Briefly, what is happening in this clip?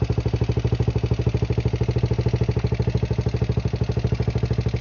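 Dirt-bike engines.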